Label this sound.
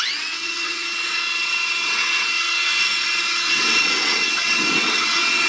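cordless drill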